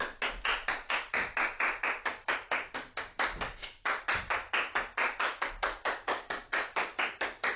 Sound effects > Human sounds and actions
Applause walking around room 1
AV2, person, indoor, XY, Tascam, Applause, Rode, individual, Solo-crowd, Applauding, NT5, solo, FR-AV2, clap, Applaud, clapping